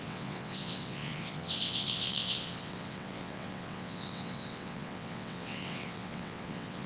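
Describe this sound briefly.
Bird chirps and tweets in a looped track.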